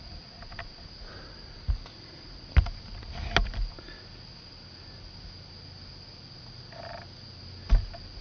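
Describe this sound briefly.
A steady, thin, high-pitched night insect chorus runs on without a break. A few sharp knocks stand out over it.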